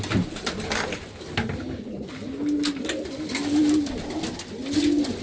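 Homing pigeons cooing in a small wooden loft: repeated short coos, each rising and falling, about one or two a second, with scattered light clicks and knocks.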